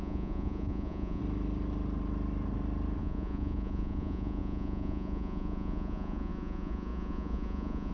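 Fishing boat's engine running steadily, an even, unchanging drone.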